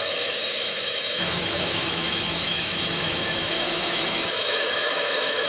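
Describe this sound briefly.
Mazak Variaxis i-800T five-axis machining centre milling the teeth of a spiral bevel gear with a small end mill: a steady machining hiss with a few steady tones underneath.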